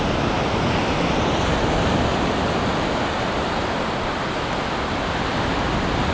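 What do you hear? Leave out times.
Ocean surf: a steady rush of waves breaking and washing up the beach, swelling slightly now and then.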